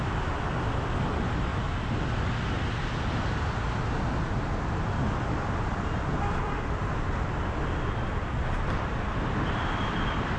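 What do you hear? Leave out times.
Steady road traffic noise: a continuous rumble that holds an even level throughout.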